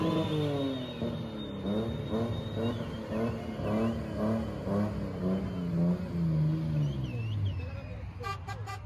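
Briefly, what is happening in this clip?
BMW E30's engine being revved hard while stationary, its pitch climbing and falling again and again. Several times it is held flat at the top with a fast stutter, typical of bouncing off the rev limiter.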